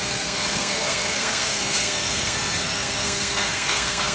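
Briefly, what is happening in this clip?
Steady factory workshop noise.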